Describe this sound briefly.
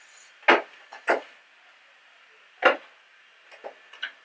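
Sharp clicks and ticks from hands working a metal yarn needle and yarn through a crocheted piece.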